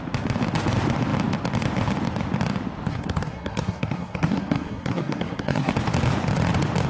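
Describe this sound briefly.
Aerial fireworks display.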